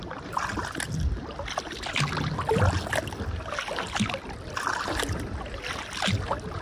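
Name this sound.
kayak paddle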